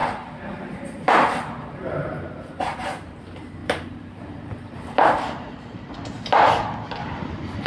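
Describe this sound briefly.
Broad-bladed kitchen knife chopping a tomato on a wooden cutting board.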